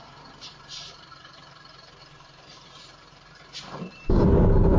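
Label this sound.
car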